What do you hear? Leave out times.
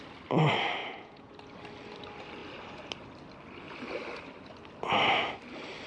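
Two heavy breaths out, like sighs, close to the microphone.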